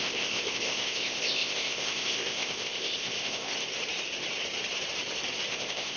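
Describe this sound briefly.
Heavy rain pouring down, a dense, steady hiss of drops without a break.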